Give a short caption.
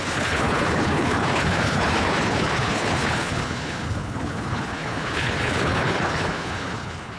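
Sea waves surging and washing back: two swells.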